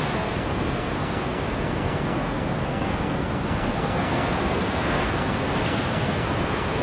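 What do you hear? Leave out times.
Whitewater rapids rushing around a cataraft as it runs them, a loud, steady roar of churning water.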